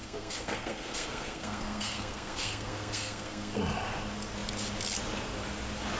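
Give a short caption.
Steel threading die being turned by hand onto a rusted M8 engine-mount bolt to chase its damaged threads.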